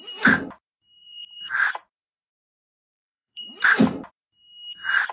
GIRARD Melissa 2020 2021 souffle
I create this sound with everyday objects ! It sounds mechanical and I love it.
Step by step :
- I recorded the sound of my inhaler
- I recorded a zip
- I duplicated it and slow it down
- I added the sound of a piece of metal against a mug
- I reversed all this sound
zip, pulling, pushing, draught, grind, industrial, metallic, zipper, robotic, acceleration, factory, push, mechanical